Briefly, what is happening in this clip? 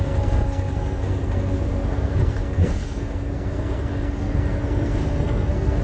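Volvo B7TL double-decker bus's diesel engine and driveline heard from inside the cabin while under way, with the hoover-like whine climbing slowly in pitch over a low rumble.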